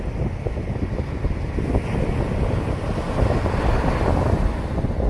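Small sea waves breaking on a beach and washing up the shore as foam, with wind buffeting the microphone. The surf grows louder about halfway through and fizzes near the end as the wash runs up the sand.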